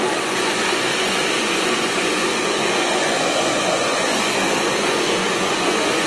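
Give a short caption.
Handheld hair dryer running steadily at one speed, blowing on short hair during a blow-dry.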